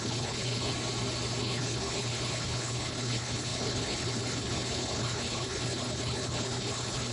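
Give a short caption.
Samsung Active WaterJet top-load washing machine running while it fills: water pouring into the tub as a steady hiss over a constant low hum from the machine.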